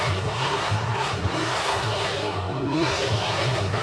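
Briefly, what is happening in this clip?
A burnout car's engine is held at high revs while its rear tyres spin and squeal. The pitch keeps wavering up and down as the throttle is worked.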